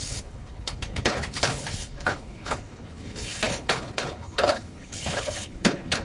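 Irregular knocks and clanks, about a dozen over several seconds, as a large tank is shifted and set down on the bare metal floor in the stripped rear of a Maruti Omni van.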